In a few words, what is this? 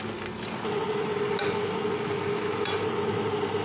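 spoon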